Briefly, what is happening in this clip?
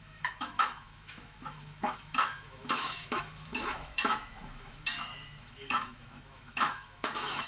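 A spoon stirring grated dried coconut frying in ghee in a steel pot.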